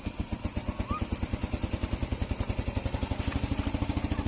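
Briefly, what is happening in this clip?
A small engine running with an even, rapid chugging beat.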